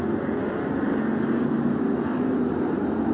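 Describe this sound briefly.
A pack of BriSCA F1 stock cars racing round an oval. Their V8 engines run loud and continuously, with engine notes rising and falling as cars accelerate and pass.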